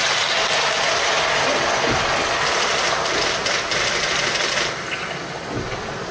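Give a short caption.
Wine poured from a bottle into a cast-iron casserole of browned chicken and vegetables.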